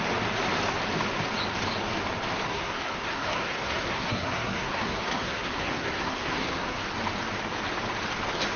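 OO gauge model train running along the layout track, a steady hiss and rumble of wheels and motor. The sound cuts out for an instant near the end.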